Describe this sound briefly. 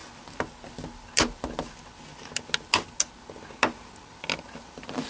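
Plastic clips on a Nokia N81 slider phone's keymat and cover snapping loose as a plastic pry tool is worked along the edge: a string of sharp clicks.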